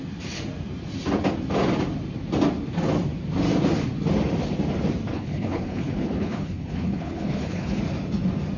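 Freight train rolling past on the near track: a steady rumble of wagon wheels on the rails, with a quick run of wheel clacks in the first half.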